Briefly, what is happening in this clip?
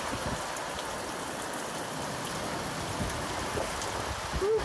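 Steady heavy rain from a hurricane, an even hiss, with wind gusting. A few short low thumps are heard.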